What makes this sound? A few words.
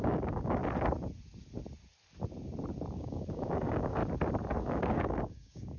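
dry grass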